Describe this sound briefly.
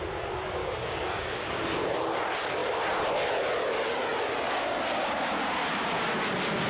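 Lockheed U-2's single General Electric F118 turbofan at take-off power as the aircraft lifts off and climbs overhead. Its loud, steady jet noise has a sweeping, swishing quality that shifts in pitch as it passes.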